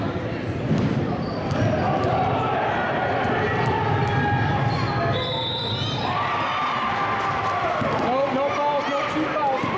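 A youth basketball game in a large gym. Spectators talk and call out while a basketball bounces on the court. Near the end, short squeaks come as players run.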